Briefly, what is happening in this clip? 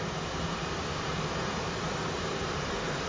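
Pink noise from the Żłob Modular Entropy analog Eurorack module.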